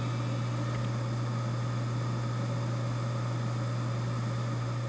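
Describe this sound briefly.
Opened Seagate Barracuda ATA IV ST340016A hard drive spinning up.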